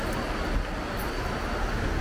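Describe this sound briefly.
Steady city-street traffic rumble, with a pickup truck driving slowly toward the microphone.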